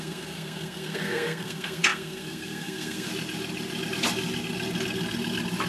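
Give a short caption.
Dodge Viper's V10 engine idling steadily while the car is driven slowly down a car-carrier's ramp.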